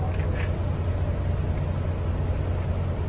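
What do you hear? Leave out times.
Steady low hum inside an Alexander Dennis Enviro400 MMC hybrid double-decker bus standing still, holding one even pitch with no revving.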